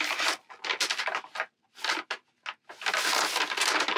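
Brown paper bag crinkling and rustling in uneven bursts as a hand rummages inside it and draws out a printed card, with the longest, loudest rustle about three seconds in.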